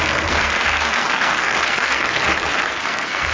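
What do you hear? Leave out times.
An audience applauding.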